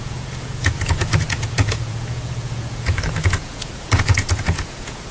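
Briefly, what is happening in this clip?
Typing on a computer keyboard: a long run of irregular keystrokes in bursts with short pauses between words.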